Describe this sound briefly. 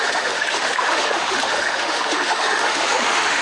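Irrigation water rushing and gurgling steadily through an opened earthen check into a flooded field bay, with scattered short splashes and scrapes of a shovel digging mud in the water.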